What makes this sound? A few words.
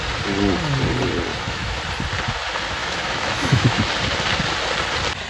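grass fire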